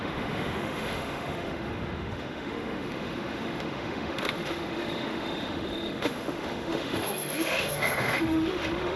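Steady wind and road noise of a 60 V Nami Klima electric scooter being ridden at speed, with a faint whine underneath and a couple of sharp clicks.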